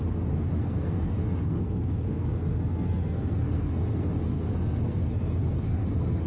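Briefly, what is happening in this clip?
Airbus A320 cabin noise in flight.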